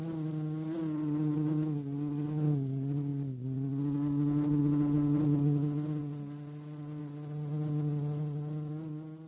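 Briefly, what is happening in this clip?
A housefly buzzing continuously, its pitch wavering slightly as the buzz grows and fades in loudness.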